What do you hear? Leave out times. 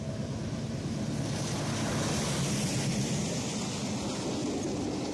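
An Indian Railways WDM-3-series ALCO diesel locomotive approaches.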